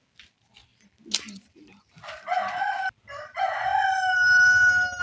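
A rooster crowing: a short first phrase about two seconds in, then a long held final note that ends near the end. A sharp click about a second in.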